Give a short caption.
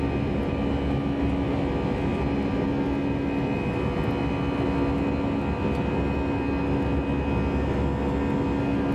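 Cabin noise of an Airbus A320 in its climb after takeoff, heard beside the wing-mounted jet engine: a steady engine drone with several held tones over a rush of air.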